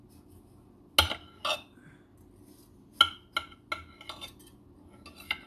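Kitchen knife cutting through a baked ring cake, its blade clicking and clinking against the plate beneath several times.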